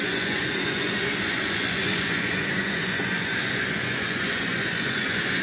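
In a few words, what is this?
model locomotive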